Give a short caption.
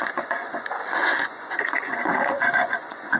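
Handling noise from a hand-held camera: scattered sharp clicks and soft irregular rustling.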